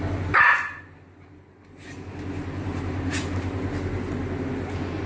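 A cockapoo puppy gives one short bark about half a second in.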